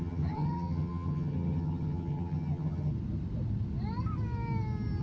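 Steady low cabin rumble of a Boeing 777-300ER on approach, from its engines and the airflow, with flaps extended. Over it a young child cries twice in the cabin, each cry long, rising at first and then slowly falling.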